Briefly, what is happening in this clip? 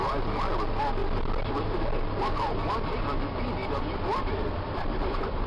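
Engine of a heavy snow-removal machine running steadily under load, heard loud from inside the cab as a constant low drone. Faint, indistinct voices sit underneath.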